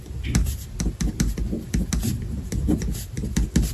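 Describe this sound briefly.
Pen writing by hand on a sheet of paper: a run of short, irregular scratching strokes as words are written out.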